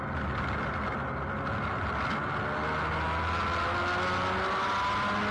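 Formula Mazda race car's Mazda rotary engine, heard from on board, running loud under load. It eases off slightly just after the start, then climbs steadily in pitch as the car accelerates, dropping back at an upshift right at the end.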